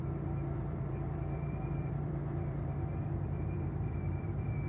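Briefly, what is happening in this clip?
Semi-truck's diesel engine and tyre noise droning steadily inside the cab while driving on the highway.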